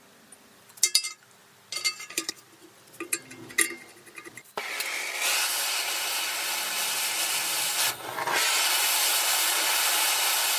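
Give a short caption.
Workshop sounds from taking apart an old bench grinder's shaft, housing and motor: scattered metal knocks and clinks.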